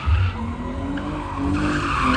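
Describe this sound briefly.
Cars drifting: engines revving up and falling back again and again, with tyre squeal over them.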